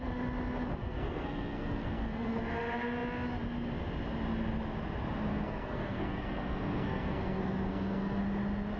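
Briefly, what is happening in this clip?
Motorcycle engine running at speed, heard from on the bike, with steady wind and road noise.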